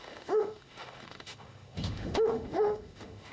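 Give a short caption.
A dog barking.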